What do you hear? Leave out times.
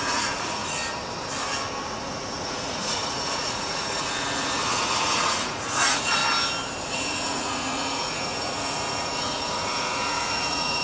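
Table saw ripping a wooden board lengthwise along the fence, the blade cutting steadily through the wood with the saw running throughout.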